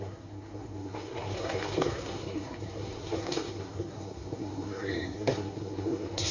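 Water bubbling steadily in a large stainless steel pot as greens are blanched, with several sharp clinks against the metal pot.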